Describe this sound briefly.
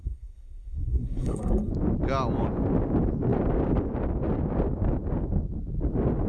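Wind buffeting the microphone in uneven gusts.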